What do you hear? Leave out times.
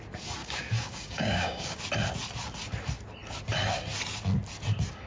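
Small hand sanding block rubbed back and forth over primer on a car door panel in irregular short strokes, feathering the primer layers into one another.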